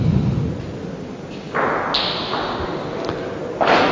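A bocce shot at the pallino: a low rumble, then a stretch of noise, then a sharp knock near the end as the thrown bocce strikes the pallino.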